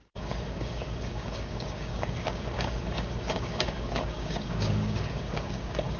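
Sugar syrup boiling hard, close to hard-crack temperature: a steady seething crackle of many small popping bubbles. A flat whisk stirs it through the pan. The sound starts after a brief dropout.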